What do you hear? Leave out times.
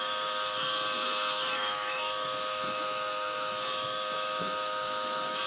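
Adjustable electric hair clipper with a half guard and its blade lever open, buzzing steadily as it cuts hair on the side of the head.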